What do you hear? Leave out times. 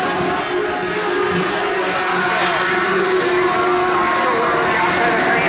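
Several Mod Lite dirt-track race cars' engines running at racing speed, the pitch of the pack rising and falling as the cars accelerate and lift.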